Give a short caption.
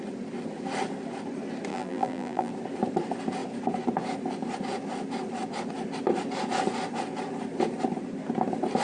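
A spoon stirring a thick dish-soap mixture in a stainless steel bowl: scraping and rubbing, with irregular knocks against the bowl's side.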